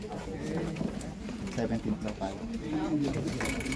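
Indistinct talk of several people at once, low voices overlapping in a crowded room.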